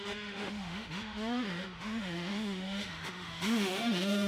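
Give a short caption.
Varner-built KTM 150 two-stroke motocross engine with an FMF pipe and silencer being ridden hard. Its pitch repeatedly climbs as it revs out and falls back off the throttle.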